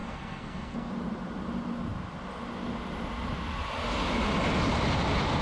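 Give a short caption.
Tokaido Shinkansen N700-series trains passing through the station at speed.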